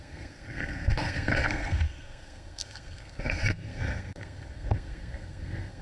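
Handling noise in an inflatable fishing raft: four short, sharp knocks, the loudest about half a second in and again near the end, with rustling of hands and fishing gear in between, over a low rumble of wind on the microphone.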